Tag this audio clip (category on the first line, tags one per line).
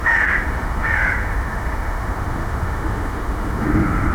Soundscapes > Nature
nature
natural-soundscape
phenological-recording
meadow
soundscape
field-recording
raspberry-pi
alice-holt-forest